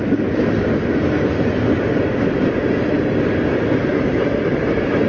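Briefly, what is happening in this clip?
Freight train cars rolling past at speed: a steady, loud rumble with wheels clattering over the rails.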